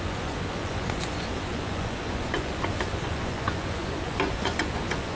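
Light, sharp clicks at uneven intervals, a dozen or so, over a steady hiss.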